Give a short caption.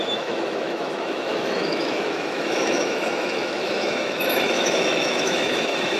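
Steady din of a busy exhibition hall.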